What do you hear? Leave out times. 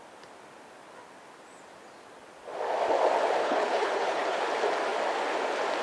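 Mountain stream flowing over stones.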